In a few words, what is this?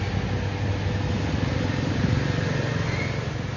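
vehicle engine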